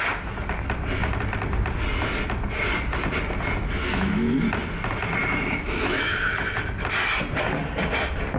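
A man imitating a motorbike engine with his mouth: a continuous, rapidly pulsing buzz blown through pursed lips.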